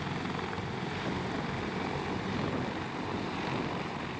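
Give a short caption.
CH-53 heavy-lift helicopter running on the ground with its rotors turning: a loud, steady rotor and turbine noise.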